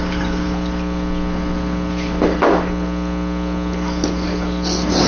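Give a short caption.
Steady electrical hum throughout, with a few light clicks and one louder knock as a chisel is handled in its honing guide.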